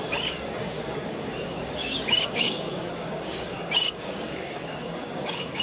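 Caged parrots giving short, high-pitched squeaky chirps, about seven in scattered clusters, over a steady background murmur.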